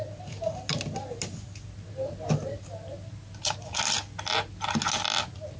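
Small plastic LEGO pieces clicking and rattling as they are picked out of a plastic parts tray and handled, with a louder burst of clattering about three and a half seconds in.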